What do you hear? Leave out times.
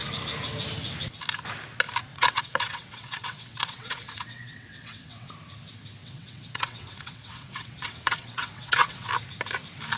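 Wooden pestle pounding herbs and spices in a clay mortar.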